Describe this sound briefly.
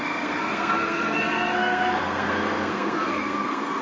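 A siren wailing in the distance, its pitch slowly rising and falling.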